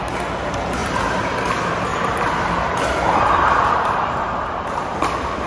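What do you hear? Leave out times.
Large echoing indoor pickleball hall: a few sharp pops of paddles striking plastic balls, over steady background chatter.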